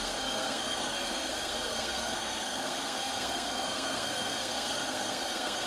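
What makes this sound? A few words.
machine noise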